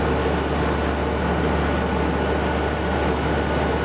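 Steady, loud drone of aircraft machinery on the apron beside a parked Boeing 777-300ER: an even low hum with a thin, high steady whine over it.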